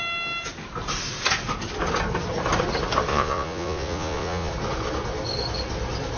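Old tram running along street track: a steady low rumble of motors and wheels with light rail clatter. It opens with a brief high steady tone that cuts off, then a few sharp knocks.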